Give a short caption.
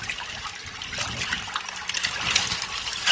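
Shallow creek water trickling, with splashes and scattered clicks as hands work in the water.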